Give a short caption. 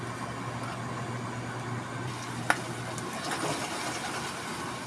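Tocino (sweet cured pork) frying in a nonstick skillet, with a steady sizzle. Several sharp clicks and knocks of the utensil and pan break through it.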